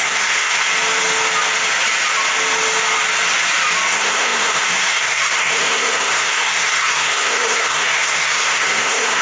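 CNC milling machine cutting P20 tool steel with a 5/8-inch five-flute carbide end mill on a VoluMill high-speed toolpath: a steady, loud, bright cutting noise. A mid-pitched hum under it swells and fades about every second and a half.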